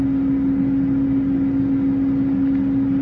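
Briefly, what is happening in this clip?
A steady low machine hum, one held tone with a fainter overtone above it.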